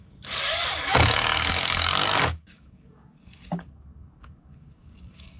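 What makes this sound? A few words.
scraping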